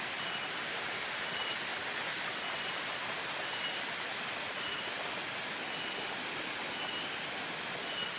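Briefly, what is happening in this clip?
Spring water trickling and splashing over rocks.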